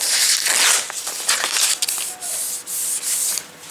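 Manila envelope's peel-and-seal strip being handled: a short tearing rasp of the backing strip being peeled off, loudest just before a second in, then softer paper rustling and rubbing as the envelope is worked.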